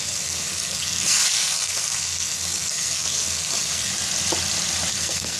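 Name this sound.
frying onions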